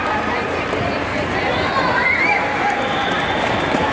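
Spectators and players talking and calling out over one another in an indoor sports hall, a steady wash of voices with a few brief higher-pitched calls.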